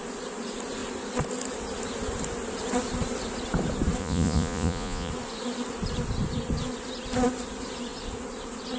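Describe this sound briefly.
Honeybees buzzing in a steady hum from an opened hive that is being worked, with a few light knocks scattered through.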